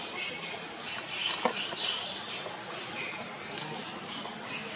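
Young monkeys giving repeated short, high-pitched squeals and squeaks, with a sharp tap about one and a half seconds in.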